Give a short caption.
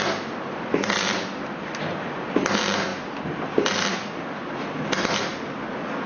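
MIG welder stitching a wheel-arch repair patch in thin car body sheet steel with a series of short tack welds.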